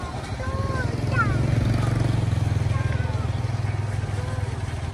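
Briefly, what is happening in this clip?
Busy street-market ambience: motorbike engines running and passing close by, with people's voices mixed in.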